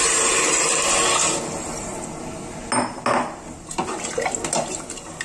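Water poured from a glass jug into an aluminium pressure cooker onto roasted broken wheat and vegetables, a rushing pour that stops about one and a half seconds in. Then come two sharp knocks against the pot and a wooden spatula stirring and scraping in it.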